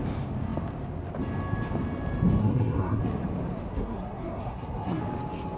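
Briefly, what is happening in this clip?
Wind buffeting the microphone over a steady low engine hum.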